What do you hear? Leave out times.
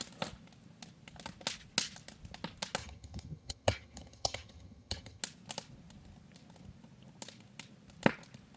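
Wood fire crackling in a small steel camp stove: irregular sharp pops and snaps over a faint background.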